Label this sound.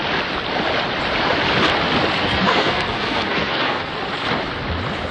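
wind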